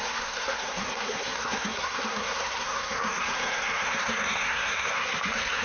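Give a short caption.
Fast-flowing water in a narrow channel, churned by the paddles of a small homemade water turbine.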